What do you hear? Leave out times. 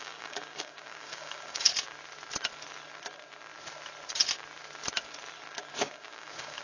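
Homemade drawing machine of wooden craft sticks, driven by a small electric motor: the stick linkage clicks and knocks as it swings the pencil.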